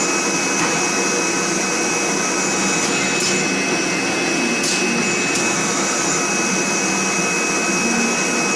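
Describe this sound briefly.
Flat-bed screen printing machine running through its print cycles: a steady whir with a high whine that comes and goes.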